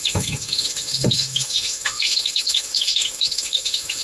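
Food deep-frying in hot oil in a wok: a steady, irregular sizzle of small crackles and pops, with a faint low hum underneath.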